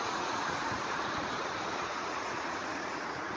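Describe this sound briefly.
A car driving past on the street.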